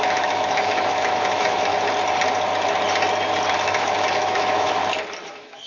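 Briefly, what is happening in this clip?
Drill press spinning a small wooden plane knob with a steady motor hum.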